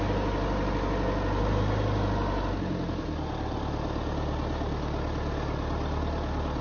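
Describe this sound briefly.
Farm tractor's diesel engine running steadily, pulling a plough.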